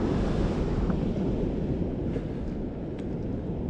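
Steady wind rumbling on the microphone over choppy sea water, with a few faint ticks.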